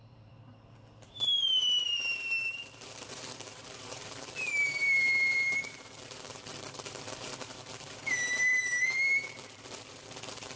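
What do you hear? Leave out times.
Fireworks whistling.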